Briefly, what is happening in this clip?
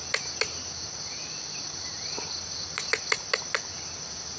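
Steady high-pitched drone of insects.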